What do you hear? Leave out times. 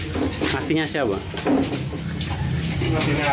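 A man's voice talking, between short clinks and knocks of metal cooking utensils against woks and pans, over a steady low hum.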